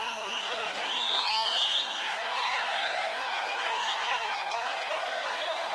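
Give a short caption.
Boxing arena crowd chattering and calling out, many voices overlapping in a steady hubbub with no single clear speaker.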